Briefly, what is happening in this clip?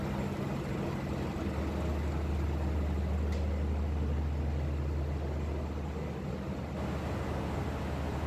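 Ship's engine room with its diesel engines running.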